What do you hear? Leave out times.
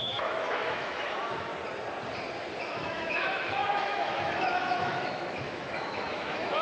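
Basketball game in a gym: a basketball bouncing on the hardwood floor under the steady chatter of crowd and player voices.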